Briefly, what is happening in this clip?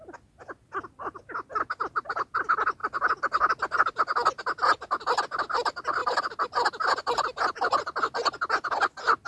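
Chukar partridges calling in long runs of rapid clucking notes.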